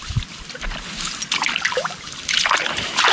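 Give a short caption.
Shallow creek water trickling over stones.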